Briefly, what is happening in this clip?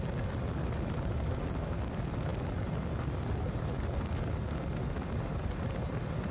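ATV driven steadily at speed on a dirt trail: engine running under a constant rush of wind on the microphone.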